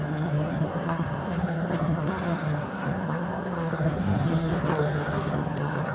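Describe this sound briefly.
Fishing boat's engine idling, a steady low hum, with a couple of faint knocks.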